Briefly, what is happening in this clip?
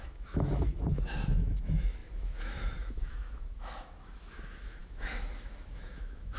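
A climber's heavy, rapid breathing.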